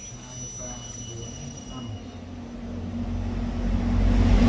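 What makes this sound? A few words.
vehicle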